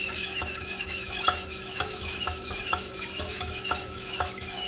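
Wire whisk stirring thin syrup in a stainless steel saucepan, its wires ticking lightly against the pot about twice a second.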